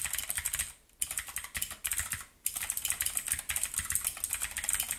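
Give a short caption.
Fast typing on an Ajazz AK33 mechanical keyboard with clicky blue-type switches.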